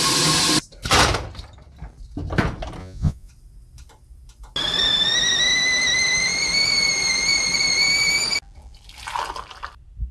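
Tap water running into an enamel kettle for about a second, then a few clunks. Then the stovetop kettle whistles at the boil, a single high whistle rising slightly in pitch for nearly four seconds before it cuts off, and near the end hot water is poured faintly into a mug.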